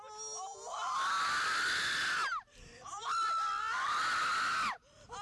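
Riders screaming on a Slingshot reverse-bungee ride: two long held screams, each lasting about a second and a half, with short shouts and laughter around them.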